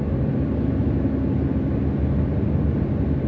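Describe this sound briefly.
Car cruising steadily along an open road, heard from inside: a steady low rumble of engine and tyre noise with a faint hum that comes and goes.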